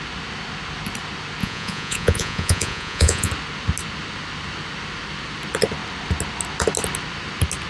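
Keystrokes on a computer keyboard: two short runs of typing, one about one and a half seconds in and one about five and a half seconds in, as a word is backspaced and retyped.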